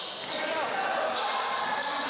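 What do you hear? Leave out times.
Youth basketball game in a large gym: a basketball bouncing on the court amid many voices calling and shouting, all echoing around the hall.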